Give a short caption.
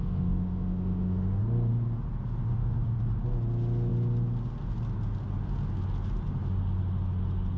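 Hyundai i30 N's 2.0-litre turbocharged four-cylinder heard from inside the cabin at steady motorway speed: a low, even drone over tyre noise on a wet road.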